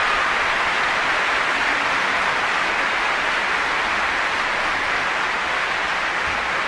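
Large concert-hall audience applauding steadily, slowly easing off toward the end.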